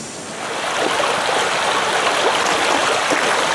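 Shallow river running over rocks: a steady rush of water with small splashing ticks that comes in about half a second in, after a faint quiet start.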